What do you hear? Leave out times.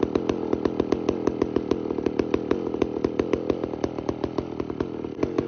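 McCulloch Super Pro 125, a big-displacement two-stroke chainsaw, idling steadily with an even firing beat.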